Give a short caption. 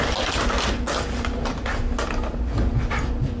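Thin plastic bag of vanilla wafers crinkling and rustling as a hand rummages in it and pulls cookies out.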